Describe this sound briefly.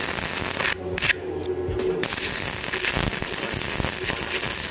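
Electric arc welding on steel.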